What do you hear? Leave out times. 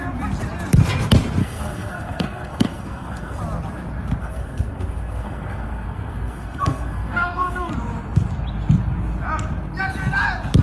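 Football being kicked and stopped on a grass pitch.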